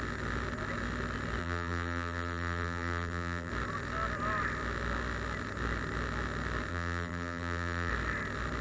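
Steady drone of a car's engine and tyres at highway cruising speed, heard from inside the cabin.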